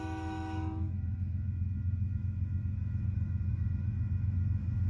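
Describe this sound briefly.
Diesel freight locomotive sounding its horn in the grade-crossing signal: long, long, short, long.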